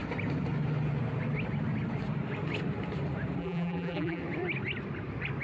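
Domestic goose goslings peeping: short, high, rising peeps, scattered at first and coming thicker in the last second or two, over a steady low hum.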